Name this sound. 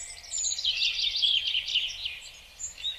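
songbird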